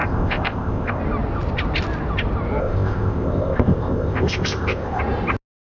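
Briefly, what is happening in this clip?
Fieldfares calling: a scatter of short, sharp high notes, some in quick pairs, over a steady low background hum.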